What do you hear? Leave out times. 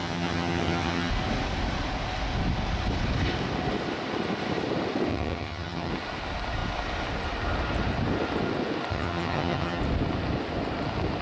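Boeing 777-300ER's two GE90 turbofans at takeoff thrust on the takeoff roll: a loud, steady jet roar with faint fan tones, with wind buffeting the microphone.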